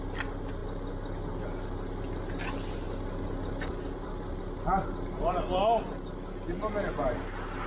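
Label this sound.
concrete screeding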